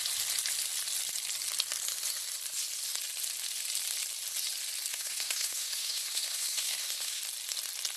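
Marinated strips of top round beef searing in hot peanut oil in a wok on high heat: a steady sizzling hiss with scattered crackles and pops.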